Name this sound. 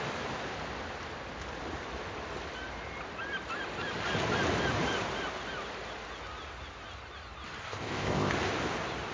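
wind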